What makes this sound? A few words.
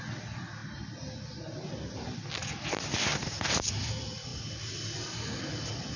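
broadcast ambience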